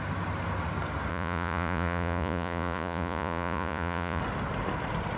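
Beechcraft Baron 58's twin piston engines running steadily.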